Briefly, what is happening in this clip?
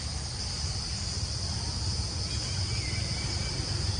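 Steady high drone of insects in the forest, with occasional short bird chirps over a low rumble.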